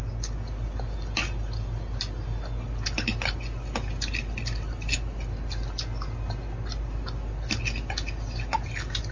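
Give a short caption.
Eating sounds: scattered sharp clicks of a metal fork against a ceramic plate and chewing of ramen noodles, over a low steady hum.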